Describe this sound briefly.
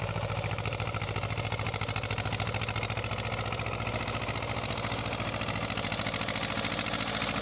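Eicher 364 tractor's two-cylinder air-cooled diesel engine running steadily under load, pulling a rotavator that is tilling the soil.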